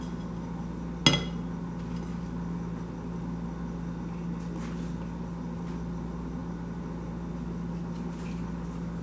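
A single sharp clink of glass, about one and a half seconds in, as a glass dish used as a paint palette is handled, over a steady low hum.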